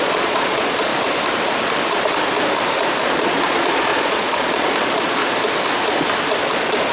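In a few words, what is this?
kitchen timer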